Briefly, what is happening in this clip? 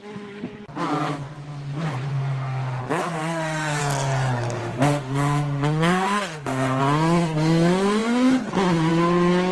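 A rally car's engine approaching at speed, getting louder, its revs rising and dropping again and again through gear changes and throttle lifts, with a few sharp cracks along the way.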